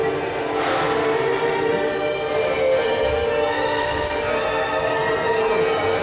Martin Buber St, Jerusalem - Corridor at Bezalel Academy of Art and Design.
Bezalel Academy of Art and Design.
Gallery, corridor, Sound work.